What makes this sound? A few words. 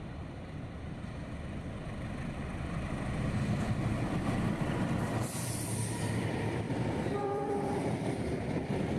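train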